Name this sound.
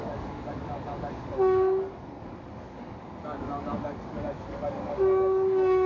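train horn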